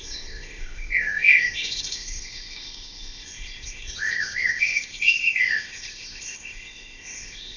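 Several garden songbirds singing together: short whistled phrases that rise and fall recur throughout, with a fast high trill from about two seconds in.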